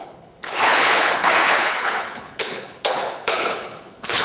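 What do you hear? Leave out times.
Theatre audience making sharp sounds together on a conductor's cues: about a dozen short group claps, each ringing on in the hall, with a couple of longer rushes of clapping noise between them.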